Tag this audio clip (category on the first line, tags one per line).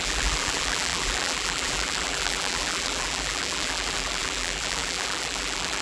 Soundscapes > Nature
ambience
birds
rural
rain